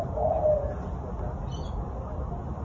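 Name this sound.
dove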